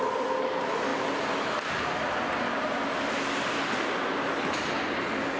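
Steady, loud din of an ice hockey rink during play, an even wash of noise with faint voices in it.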